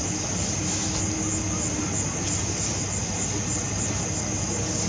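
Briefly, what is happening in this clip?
Crickets chirping in a steady, fast-pulsing trill, with a faint low hum underneath.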